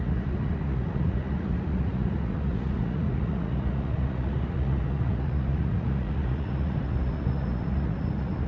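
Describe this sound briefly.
Steady rumble of city road traffic with no single event standing out.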